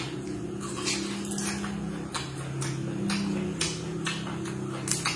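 Close-up eating sounds: a mouth chewing with irregular wet clicks and crisp snaps, several a second, over a steady low hum.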